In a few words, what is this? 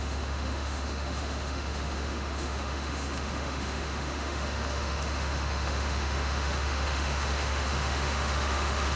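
truck engine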